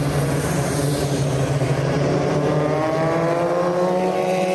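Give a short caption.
Super FJ single-seater race car engines running.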